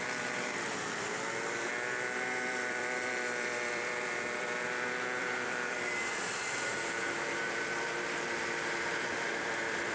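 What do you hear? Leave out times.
Peugeot Jet C-Tech 50cc scooter engine running under way.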